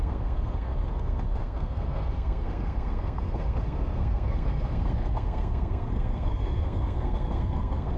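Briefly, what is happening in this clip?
Freight train of covered hopper cars rolling past a railroad crossing: a steady rumble and rattle that grows slightly louder as the bicycle closes in on the tracks.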